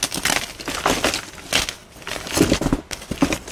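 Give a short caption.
Gym chalk blocks crushed and crumbled by hand: irregular dry crunches and crackles.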